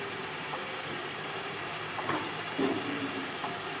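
Steady hiss of a pot of chicken curry cooking on the stove.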